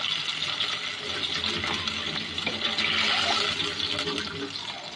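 Water and hot oil with fried onions and spices sizzling and bubbling in a pot as a spatula stirs it, with a few clicks of the spatula against the pot.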